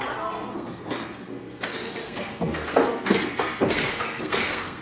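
Irregular sharp knocks and taps, thickest around the middle of the stretch, with faint voices in the background.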